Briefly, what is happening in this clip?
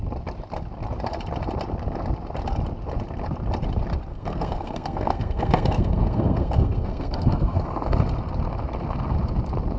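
Downhill mountain bike riding a dirt trail: a low rumble of tyres on the ground and wind on the microphone, with frequent rattles and knocks from the bike over bumps.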